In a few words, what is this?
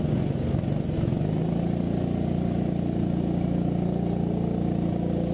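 kart engine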